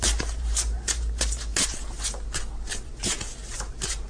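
A deck of tarot cards being shuffled by hand: a quick, irregular run of card clicks and flicks, several a second.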